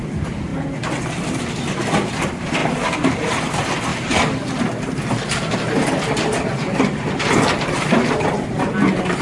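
Classroom handling noise: rustling and scattered light clicks and knocks of craft supplies and scissors being handled on tables.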